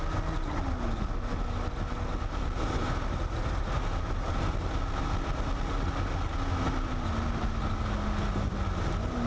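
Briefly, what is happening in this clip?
Porsche 930 Turbo's air-cooled, turbocharged flat-six engine heard from inside the cabin while lapping a track. Its pitch rises slowly as the car accelerates and drops off several times as it slows, over a steady low rumble.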